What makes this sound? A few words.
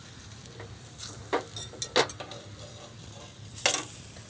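spatula on pan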